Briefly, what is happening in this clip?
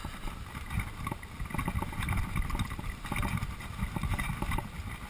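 Mountain bike riding down a dirt singletrack, with tyres rumbling over the ground and the bike rattling and knocking over bumps.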